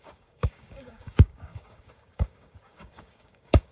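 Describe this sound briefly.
Volleyball being hit back and forth by hand.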